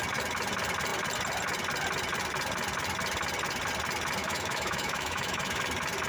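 Mitsubishi Colt T120 engine idling steadily with a fast, even ticking, just after its ignition timing has been set by turning the distributor.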